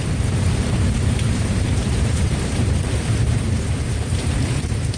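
Heavy rain falling steadily, with continuous rolling thunder rumbling low underneath without a break.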